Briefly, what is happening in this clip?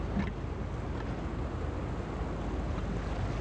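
Stream water pouring over a low concrete weir and churning below it in a steady, full rush.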